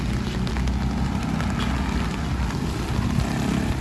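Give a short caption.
Steady rain falling, with many small drop-ticks through the hiss.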